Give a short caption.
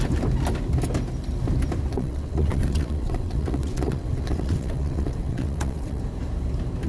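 Off-road vehicle's engine running steadily at crawling speed, heard from inside the cabin.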